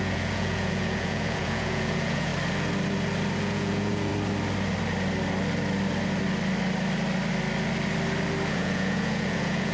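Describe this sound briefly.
Kohler engine of a stand-on zero-turn mower running steadily at mowing throttle with the cutting deck engaged, its note wavering slightly up and down as the mower moves and turns.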